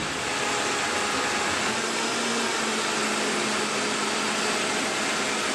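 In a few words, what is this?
blender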